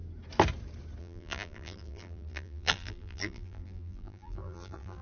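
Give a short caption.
Backyard hens clucking around the camera, with several sharp taps.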